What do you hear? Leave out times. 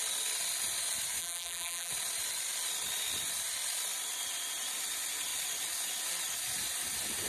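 Saker 4-inch mini cordless electric chainsaw running steadily while cutting through a log, with a steady high whine.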